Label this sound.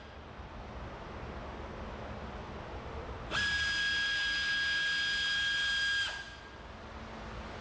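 air tool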